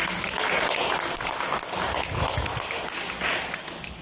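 Scattered applause from a small audience: irregular individual hand claps that thin out near the end.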